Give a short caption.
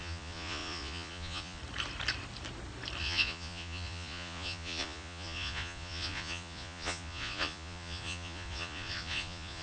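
A person chewing a mouthful of pepperoni pizza, faint and close, with small crunches of the crust scattered throughout.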